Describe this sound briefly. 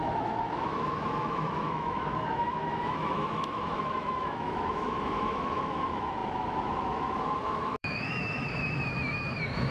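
Storm wind whistling across a cruise ship's open deck: a wavering whistle that drifts up and down in pitch over a steady rush of wind noise.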